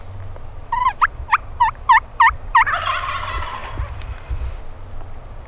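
A run of about seven turkey yelps, then a wild turkey gobbler, a Merriam's, gobbling once, a rattling burst lasting about a second that follows straight on from the last yelp.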